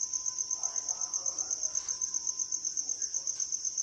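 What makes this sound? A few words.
insects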